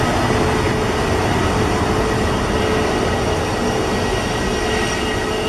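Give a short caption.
Airbus A321 jet engines running at taxi power.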